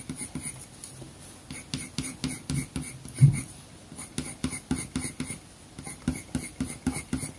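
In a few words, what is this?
coloured pencil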